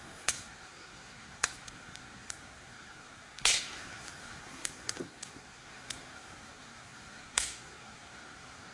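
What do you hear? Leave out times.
Burning torches crackling: a dozen or so sharp, irregular pops and cracks, some in quick pairs, over a faint steady hiss.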